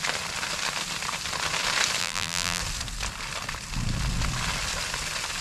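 Storm weather on a tent, heard from inside: a steady hiss of wind and precipitation against the fabric, with a low rumble of a gust about three and a half seconds in.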